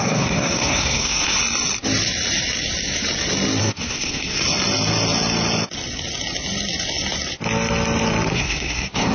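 Glazed food sizzling on a grill rack over glowing coals: a bright hiss with a low steady hum under it, cut off abruptly and restarting about every two seconds.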